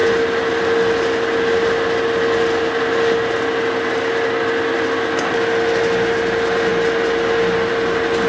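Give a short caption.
Metal lathe running at a slowed spindle speed while a single-point tool cuts a deep 7-threads-per-inch thread in a steel bar: a steady machine noise with a constant whine. The speed was turned down to reduce tool chatter.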